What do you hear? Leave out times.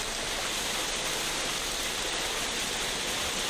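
Heavy rain pouring down, a steady hiss.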